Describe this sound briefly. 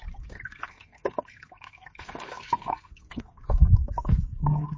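Small waves lapping and splashing against a wooden boat's hull, with scattered drips and light knocks.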